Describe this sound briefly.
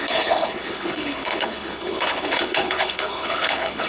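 Oil sizzling steadily in a metal wok as strips of food deep-fry, with about ten sharp metal clicks at irregular intervals as tongs turn the strips and tap against the pan.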